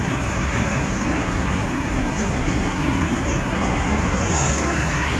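Steady road traffic noise from cars on a city boulevard, a continuous wash with no single vehicle standing out.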